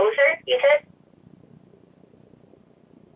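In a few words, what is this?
telephone voice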